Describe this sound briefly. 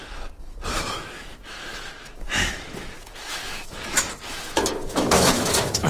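Irregular clunks, knocks and scraping as scrap metal and a loaded sled are hauled and handled over snow and ice.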